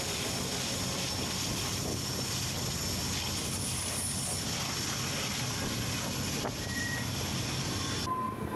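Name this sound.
freight train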